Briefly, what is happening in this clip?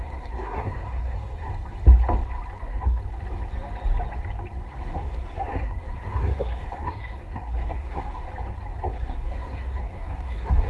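Wind buffeting the microphone and water rushing past the hull of a small racing keelboat under sail, with a few sharp knocks.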